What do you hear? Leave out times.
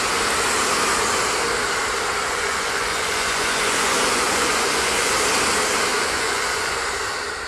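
Train passing close by at speed.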